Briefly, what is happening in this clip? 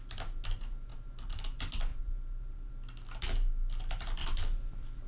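Typing on a computer keyboard: irregular key clicks.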